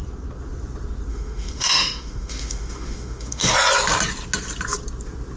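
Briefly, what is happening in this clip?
Kitchen handling sounds.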